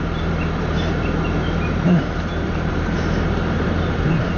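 50cc moped engine running steadily as it rolls down a paved mountain road, with a constant hum and an even rushing noise of wind and road.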